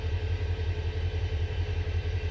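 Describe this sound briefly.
A large diesel engine idling steadily, a deep even hum with a few steady tones above it.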